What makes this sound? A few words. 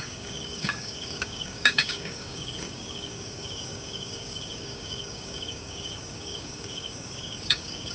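cricket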